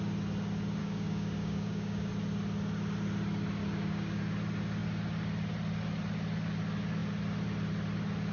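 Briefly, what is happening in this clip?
De Havilland Beaver floatplane's engine and propeller running steadily in flight, a loud, even low drone heard from inside the cockpit.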